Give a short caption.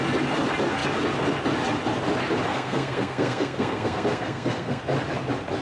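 Central Railroad of New Jersey #113, a 0-6-0 steam switcher, passing close by while working hard, with rapid rhythmic exhaust beats that grow louder as it draws level.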